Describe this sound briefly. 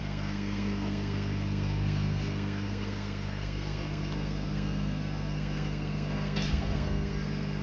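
Steady machine hum made of several held low tones, some gently wavering.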